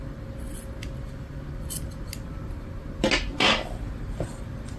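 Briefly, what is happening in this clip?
Small craft scissors snipping yarn: a few faint snips.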